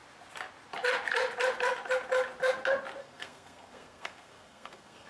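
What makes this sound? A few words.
clamp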